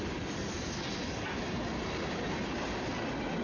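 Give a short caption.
Freight train cars rolling past close by: a steady rumble and clatter of steel wheels on the rails.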